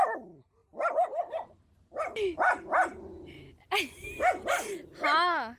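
Dog barking repeatedly in short clusters, with a longer, wavering bark near the end.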